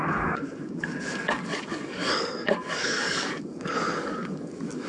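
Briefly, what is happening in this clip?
A meat cleaver slicing fatty pork on a wooden cutting board: sharp knocks at irregular intervals as the blade meets the board, with scraping between. Short, heavy breaths close to the microphone come between the cuts.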